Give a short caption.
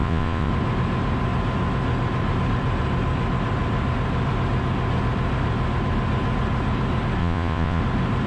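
Large multi-cylinder marine diesel engine running in a ship's engine room: a loud, steady din with a steady high whine over it.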